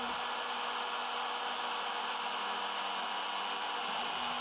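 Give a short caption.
CNC portal milling machine cutting 4 mm hard PVC sheet: the spindle runs steadily with cutting noise throughout.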